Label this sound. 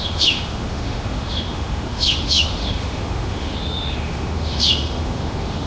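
bird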